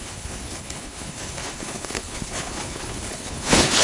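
Soft rustling and small ticks of an angler hand-lining a hooked fish up through an ice hole, with a louder burst of rustling near the end.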